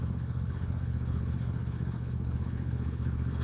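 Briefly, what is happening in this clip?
Ariens Edge 42-inch zero-turn mower's engine running steadily.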